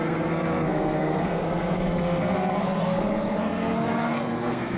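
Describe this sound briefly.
Several production-based circuit race cars running in a close pack, their engines revving up and down at once through gear changes and corners, with pitches rising and falling over one another as they pass.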